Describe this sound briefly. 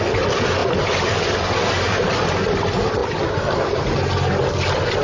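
Inflatable boat's outboard motor running with a steady low hum under a constant rush of wind and water.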